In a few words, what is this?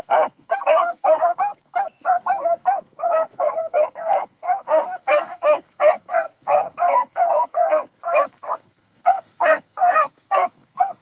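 beagle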